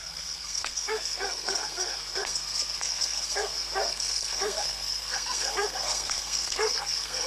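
Night ambience: crickets chirping steadily at a high pitch, with a dog giving about a dozen short barks at irregular intervals.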